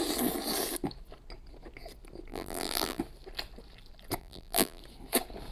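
A person biting and chewing braised pig's head meat (a strip from the pig's mouth area) close to the microphone: chewing with many short smacks and clicks.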